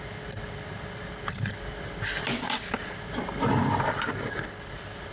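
Metal lock picks clicking and scraping in a brass euro-cylinder lock held in a vise: a few sharp metal clicks around two seconds in, then a brief scraping rustle about a second later as the tools are shifted.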